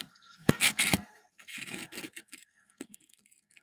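Metal knocks and scraping as a truck gearbox's splined input shaft is worked into the clutch disc hub. Two sharp knocks come about a second in, then fainter scraping and a few light clicks.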